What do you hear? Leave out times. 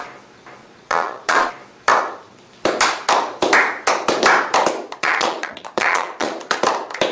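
A slow clap by a small group.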